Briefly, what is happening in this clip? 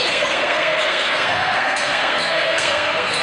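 Basketball being dribbled on a hardwood gym floor, with players' and spectators' voices echoing through the large hall.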